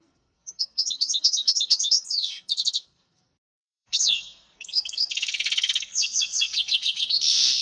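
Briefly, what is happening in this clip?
Canary × goldfinch mule singing: long phrases of fast trills and rapidly repeated high notes, broken by a few short pauses.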